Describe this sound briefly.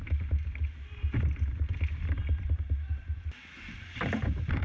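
Ice hockey play picked up by a camera worn by a skating player: a steady low rumble of wind on the microphone as he skates, with skate blades scraping the ice and sticks clacking.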